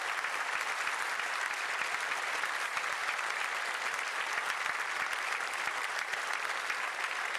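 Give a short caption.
Concert hall audience applauding: a few scattered claps.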